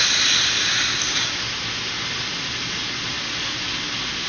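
Micro K'nex roller coaster train rolling along its plastic track and coming to rest: a brief rushing rattle with a couple of light clicks about a second in, then a steady hiss.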